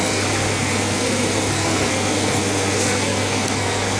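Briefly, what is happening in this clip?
Steady background hum and rushing noise, like a ventilation or air-conditioning unit, with a low mains-type hum underneath.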